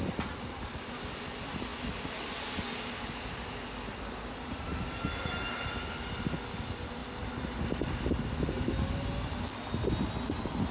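Wind and road rumble on the microphone of a moving e-bike: a steady low rush with irregular gusts, stronger in the second half.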